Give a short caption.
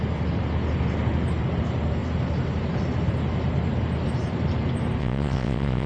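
Heavy truck and full trailer, loaded to about 64 tonnes and cruising at around 70 km/h, heard from inside the cab: a steady low engine drone under road and tyre noise.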